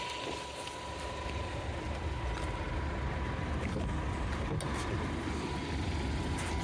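Car door unlatched and swung open: two sharp clicks a little under a second apart, over a low steady rumble.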